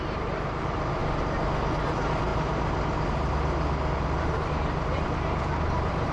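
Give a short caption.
A motor vehicle's engine running steadily, with the chatter of a walking crowd.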